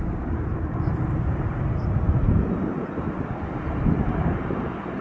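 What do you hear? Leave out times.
Mitsubishi CRJ-900LR regional jet arriving.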